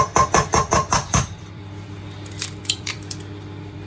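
An egg tapped rapidly against the rim of a stainless steel mixing bowl to crack the shell: about seven sharp knocks in just over a second, each with a slight metallic ring, followed by a couple of faint clicks.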